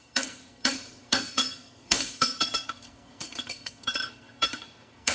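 Hand hammer striking a red-hot steel bar on an anvil, about two blows a second, each with a short metallic ring. The farrier is forging material into the toe of a draft horseshoe.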